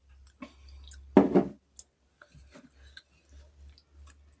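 Close-miked eating sounds of a person eating steamed momos: soft chewing and small mouth and hand clicks, with one short, loud voiced sound from the eater's throat about one and a half seconds in.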